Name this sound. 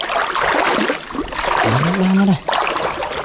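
water splashing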